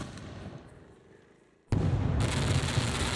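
Single-shot aerial firework tube firing its shell: a sudden launch bang a moment in that fades away, then the shell bursts about one and a half seconds in into a loud, sustained crackling of gold crackle stars.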